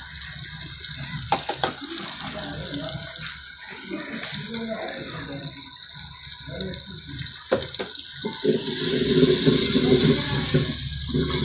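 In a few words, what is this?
cookware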